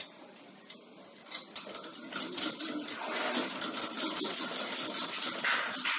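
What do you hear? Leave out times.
A metal bucket being hauled up a well by rope, hand over hand.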